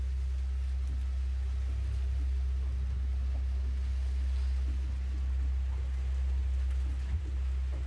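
Night thunderstorm heard from inside a small boat's pilothouse: rain and wind over a loud, steady low rumble, with a couple of light knocks near the end.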